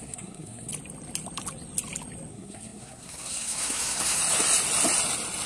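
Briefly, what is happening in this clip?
Water sloshing and splashing in several bursts as a person wades through shallow, reedy water.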